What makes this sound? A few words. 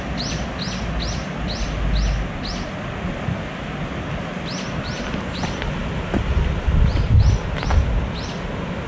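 bird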